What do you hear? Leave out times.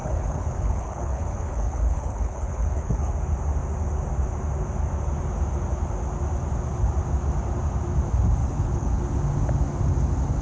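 Steady, high-pitched chorus of insects, with low rumbling noise beneath.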